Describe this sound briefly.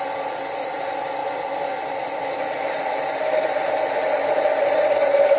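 A drill turning in a machine-driven drill chuck, boring into the metal smoke box of a model steam locomotive: a steady whine of the machine with cutting noise.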